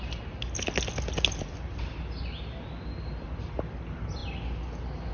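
A short run of crunching clicks about a second in, then a few faint, high chirps.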